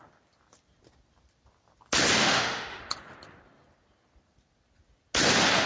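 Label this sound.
shotgun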